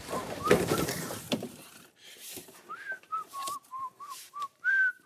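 A tune whistled in short, bending notes. Over the first two seconds it sits under a clatter and rustle of objects being handled.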